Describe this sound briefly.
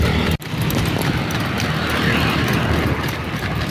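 Bullock cart on the move on a paved road: the pair of bulls' hooves clopping on the asphalt as the cart rattles along.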